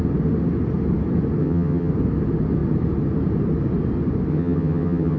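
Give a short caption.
Airliner cabin noise: the engines and the airflow past the fuselage, heard from inside the cabin as a steady low rumble.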